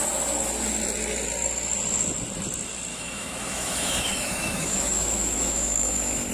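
Heavily loaded diesel trucks driving past one after another, engines running and tyres rumbling on the road. The sound dips about three seconds in, then swells again as the next truck comes by.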